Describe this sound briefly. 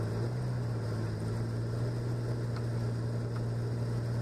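Car engine and tyre noise heard from inside the cabin while driving on a snow-covered road: a steady low engine drone whose pitch dips briefly and recovers several times.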